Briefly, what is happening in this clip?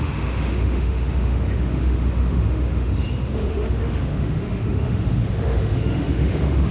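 Dense city street traffic: a steady wash of engines and road noise.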